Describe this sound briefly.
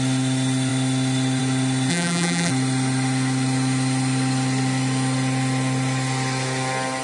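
CNC stone-machining spindle grinding a stone countertop slab under a water spray: a steady mechanical hum and whine.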